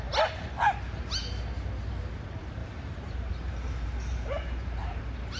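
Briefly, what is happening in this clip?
Small dogs barking and yipping in play.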